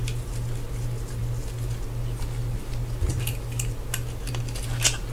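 Scattered light clicks and ticks of small metal reel parts being handled as a nut is threaded onto a Penn Battle III 6000 spinning reel, over a steady low hum.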